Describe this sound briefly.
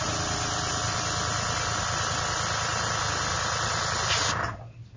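Master Airbrush gravity-feed airbrush blowing a steady hiss of compressed air over alcohol ink on paper.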